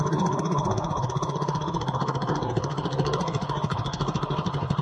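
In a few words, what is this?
boat engine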